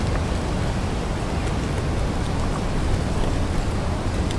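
Wind on the microphone: a steady low rumble, with a few faint ticks.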